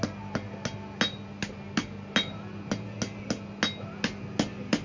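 Hand hammer striking hot steel on an anvil, about three blows a second, some blows leaving a brief high ring from the anvil. The smith is forging a knife, rounding off the corners of the handle.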